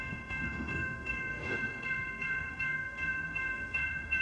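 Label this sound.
crossing bell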